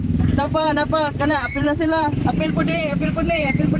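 Voices talking over the steady running of a passenger vehicle's engine and road noise, heard from inside the cabin.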